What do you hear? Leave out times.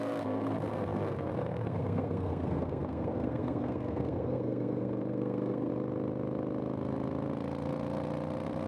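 Royal Enfield Interceptor 650's 648 cc parallel-twin engine, running with its exhaust silencers removed, under way on the road.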